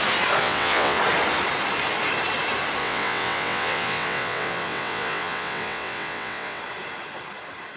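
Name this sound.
freight train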